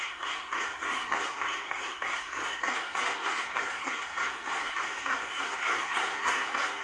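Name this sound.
applause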